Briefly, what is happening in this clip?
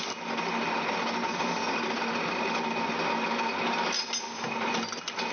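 Factory machine cutting steel rods into short pieces: a continuous mechanical clatter full of rapid, irregular metallic clicks and knocks over a steady machine whine.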